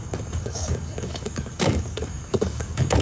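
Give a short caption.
Scattered knocks and thumps from children playing with a small ball close by.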